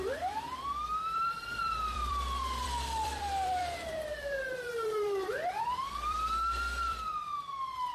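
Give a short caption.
Fire truck siren in a slow wail: each cycle a quick rise.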